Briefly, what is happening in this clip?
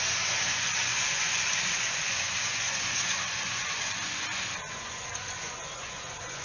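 Cocoa bean roasting machine running: a steady low hum from its motor-driven drum under a broad hiss.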